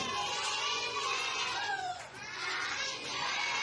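A crowd of young children shouting and cheering together, many high voices overlapping, with a brief lull about halfway through.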